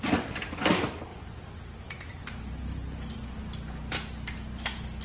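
Metal sockets clinking and clattering as they are handled from a socket set: two loud clatters in the first second, then a few lighter clicks. A low steady hum comes in about halfway through.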